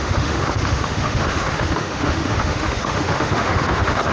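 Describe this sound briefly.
Bajaj Pulsar 150's single-cylinder engine running under way, with wind and road noise.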